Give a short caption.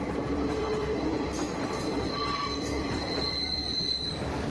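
Passenger train approaching and passing close by.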